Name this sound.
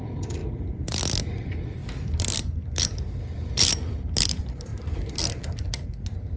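ratchet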